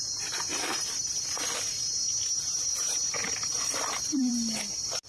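Steady high-pitched chorus of forest insects, with dry leaf litter rustling underfoot as someone walks.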